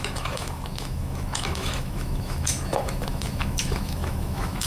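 Mouth sounds of chewing crispy Vietnamese fried rice-flour cake with egg (bột chiên), with sharp crunching clicks scattered throughout.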